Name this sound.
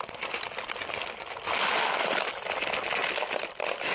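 gravel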